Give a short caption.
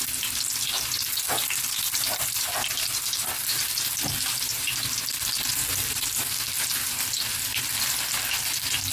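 Breadcrumb-coated eggplant rolls shallow-frying in hot oil, sizzling and crackling steadily, with a few sharper pops and clicks as they are turned with metal tongs.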